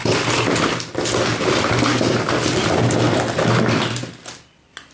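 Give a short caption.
Plastic wrappers of surprise eggs and candies being crinkled and torn open by hand, in irregular bursts with short pauses.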